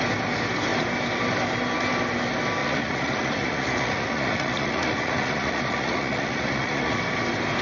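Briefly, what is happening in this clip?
John Deere 8530 tractor's six-cylinder diesel running steadily, heard from inside the cab.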